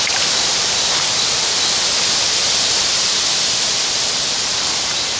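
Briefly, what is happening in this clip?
Steady hiss of a flowing creek, with a small bird giving short paired chirps now and then.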